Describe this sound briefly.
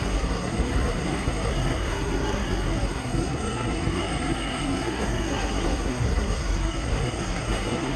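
New York City subway train rolling around tight curves of elevated track, a steady low rumble with its steel wheels squealing against the rails in several high, thin tones that come and go.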